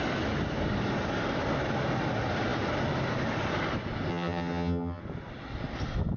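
Freight train of double-deck car-carrier wagons rolling past on steel rails, a loud, steady rumble and clatter of wheels on track. The noise drops sharply about four seconds in as the last wagons pass, leaving uneven gusts of wind on the microphone.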